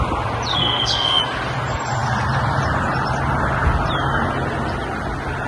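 Songbird giving short, high, downslurred chirps: a pair about a second in and another around four seconds in. Behind them is a faint steady rush.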